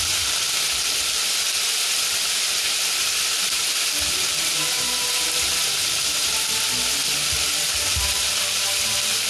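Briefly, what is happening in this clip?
Pork belly cubes sizzling steadily as they fry in a pan.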